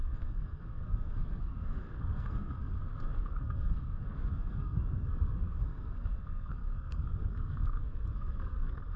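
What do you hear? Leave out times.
Mountain bike rolling fast down a dirt singletrack: wind buffeting the microphone and tyre rumble, with a steady high hum and a few sharp clicks and rattles from the bike over bumps.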